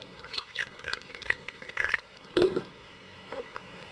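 Water poured from a drinking glass into a plastic bowl of vinegar, splashing and dripping, with a louder burst about two and a half seconds in.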